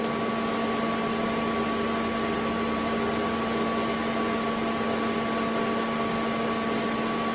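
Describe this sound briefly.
TIG welding set running with a steady electrical hum and hiss while the arc tack-welds a stainless steel tube.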